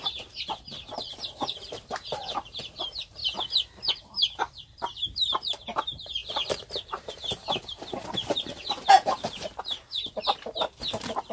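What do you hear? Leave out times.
Chicks peeping rapidly and continuously, high-pitched.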